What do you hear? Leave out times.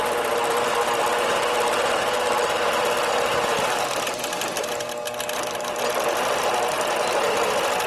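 Longarm quilting machine running steadily as it stitches a basting line along the edge of a quilt's layers, with a constant mechanical hum from the motor and needle.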